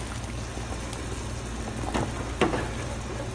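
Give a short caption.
Pot of water at a full rolling boil, bubbling steadily, with a few faint clicks spread through.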